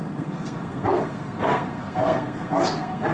Diagonal 39b Sur, Bogotá, Colombia - Residential area New Villa mayor
3:00 pm
Portal de las villas residential complex, new villa mayor neighborhood, In the distance you can hear the noise of the city, while more closely, two little birds singing and answering each other, in addition to that a worker is sawing a table of wood.